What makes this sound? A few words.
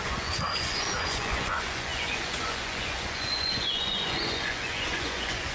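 dog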